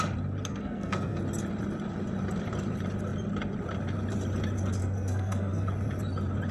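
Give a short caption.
Hitachi mini excavator's diesel engine running steadily under working load, with frequent metallic clanks and rattles from the bucket, arm and tracks as it works the soil.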